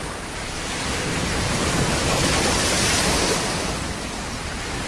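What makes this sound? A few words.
ocean waves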